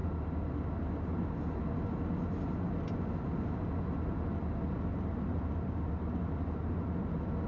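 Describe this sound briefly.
Airbus A321 cabin noise in flight: a steady, unchanging drone of engines and airflow, mostly a deep rumble with a few faint steady hums over it.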